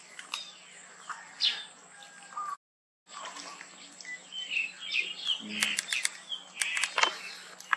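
Small birds chirping in the background, many short high chirps, with a few light clicks and taps among them. The sound cuts out completely for about half a second a third of the way through.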